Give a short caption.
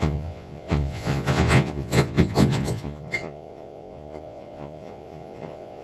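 Hotpoint Ultima Extra WMA64 washing machine running a wash.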